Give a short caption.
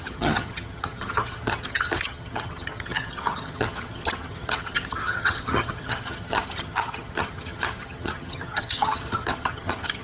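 Close-up eating of raw mud snails.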